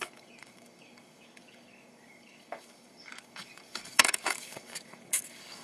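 Northern mockingbird singing at night: a run of short, quick whistled notes that bend in pitch, broken by several short, sharp, harsh sounds, the loudest a cluster about four seconds in.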